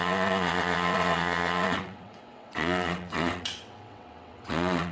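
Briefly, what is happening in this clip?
Electric desoldering gun's built-in vacuum pump buzzing steadily while it sucks up molten solder.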